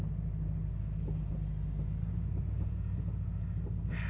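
Steady low rumble of a Ford Bronco's engine and tyres on a wet road, heard inside the cabin as it moves slowly in traffic.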